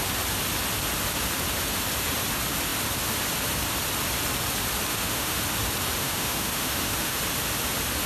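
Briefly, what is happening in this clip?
Waterfall rushing: a steady, unchanging hiss of falling water.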